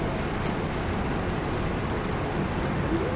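A steady background hiss with faint, light ticks and rustles from a thin silver craft wire being straightened between the fingers.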